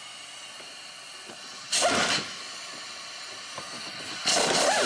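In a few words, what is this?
impact wrench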